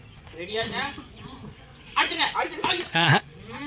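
Voices calling out from onlookers in short bursts, with one loud, sharp shout a little after three seconds in.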